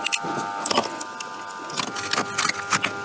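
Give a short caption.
Glued plastic housing of a smart plug being pried apart while the plug is clamped in a metal vise: scattered small clicks and cracks as the glued seam gives.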